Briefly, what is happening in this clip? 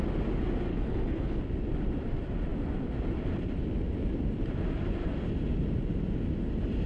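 Airflow buffeting the microphone of a camera riding on a tandem paraglider in flight: a loud, steady low rumble of wind noise.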